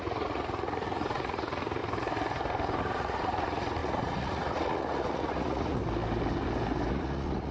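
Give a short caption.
Mil Mi-24 attack helicopter in a low display pass, its twin turboshaft engines and five-blade main rotor making a loud, steady, rapid rotor beat.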